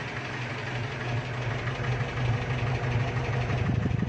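Mahindra CJ-type jeep's DI diesel engine idling just after a cold start, heard at the exhaust tailpipe, with a few louder low thumps about three and a half seconds in.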